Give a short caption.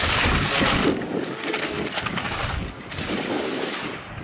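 Slalom skis carving and scraping on hard snow as a racer passes close.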